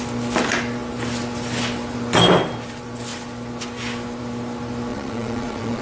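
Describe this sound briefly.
Metal clunks and knocks as a Ford 429 V8 short block is turned over on its engine stand. There are three sharp knocks.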